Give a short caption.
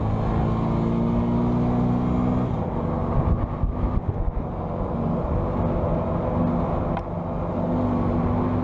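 Engine of a homemade tilting trike running as it drives, its pitch rising and falling with the throttle over a steady rushing noise.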